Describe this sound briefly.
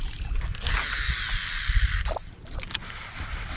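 Water sloshing and trickling around a fishing boat.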